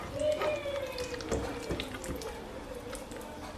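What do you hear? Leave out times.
Hands massaging a wet marinade into the skin of a whole raw chicken in a bowl: soft wet squelches and smacks.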